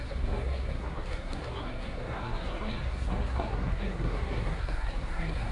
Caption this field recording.
walking on the Road, Various shops voices, Tourists, Traffic Sound